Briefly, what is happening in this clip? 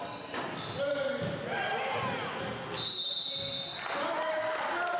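The sound of a youth basketball game in an echoing gym: players and spectators calling out, a ball bouncing on the hardwood court, and sneakers squeaking in short chirps during the play.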